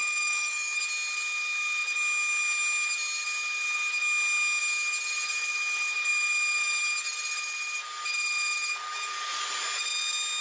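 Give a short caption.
CNC router spindle running with a steady high-pitched whine.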